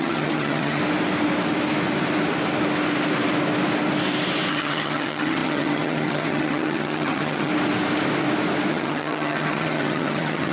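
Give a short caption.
Five-plate leather vacuum dryer running: a steady machine hum with one held low tone under a broad noise.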